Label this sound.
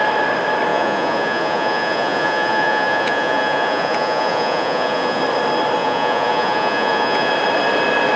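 locomotive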